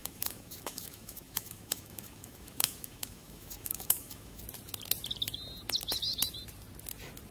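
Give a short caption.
Wood fire crackling with many sharp, irregular pops and clicks, and a few short bird chirps now and then.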